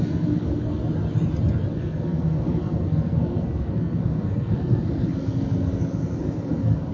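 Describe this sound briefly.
Steady engine drone with road and wind noise from a vehicle cruising at speed on a highway.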